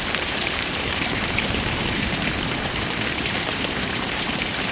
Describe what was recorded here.
In the farmland, The sound of water, Very hot weather, Zoom H2n MS+ XY